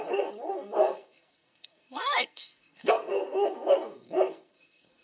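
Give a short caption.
Bernese mountain dog 'talking': three bouts of rapid, varied bark-like vocalizing.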